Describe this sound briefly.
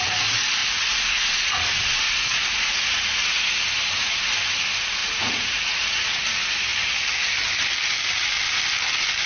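Noodles with diced bell peppers sizzling in a stone-coated frying pan: a steady frying hiss.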